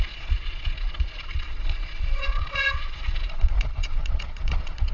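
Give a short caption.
A mountain bike ridden fast over rough trail: a steady low rumble of wind and tyres, with constant irregular rattling clicks from the bike.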